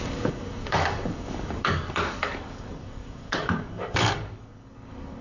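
An apartment door being shut and locked from inside: a series of sharp clicks and knocks from the door, latch and lock over about four to five seconds.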